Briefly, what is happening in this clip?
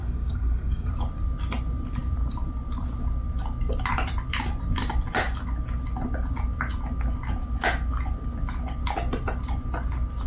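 Jindo dog chewing a treat: scattered small crunches and clicks of its teeth on the treat.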